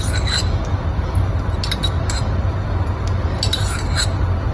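A few faint, short clicks and light clinks while cooking oil is poured from a glass bottle into a stainless steel frying pan, over a low steady hum.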